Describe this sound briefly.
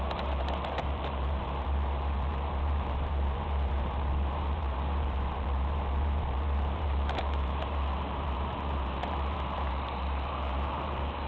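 Nordyne central air-conditioning condensing unit running: its four-blade condenser fan blowing a steady rush of air over a deep, even hum.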